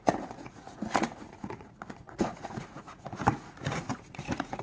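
Hands rummaging in a cardboard box of packed accessories: light rustling of packaging with scattered small clicks and knocks, about one a second.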